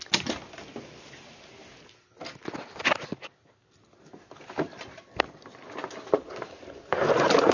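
Handling noise from a hand-held phone being carried and jostled against clothing: scattered clicks and knocks, with a longer burst of rustling about six and a half seconds in.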